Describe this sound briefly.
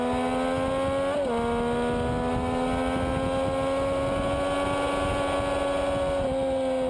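Sport motorcycle engine at track pace, heard onboard with wind noise.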